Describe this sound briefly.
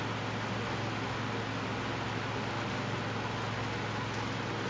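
1976 Lakewood 12-inch box fan with a Fasco two-speed motor running steadily on low speed: an even rush of air over a steady low motor hum.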